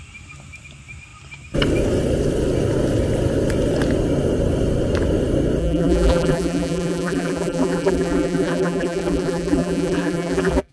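A pot of water at a rolling boil, with chewy taro-style dessert balls (Q圓) cooking in it, bubbling steadily. The boiling starts suddenly about one and a half seconds in and stops abruptly near the end, followed by a single sharp click.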